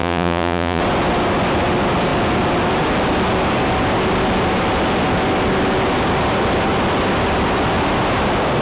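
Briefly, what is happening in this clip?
Electric motor and propeller of a Sig Kadet RC model plane, heard from a camera mounted on the plane.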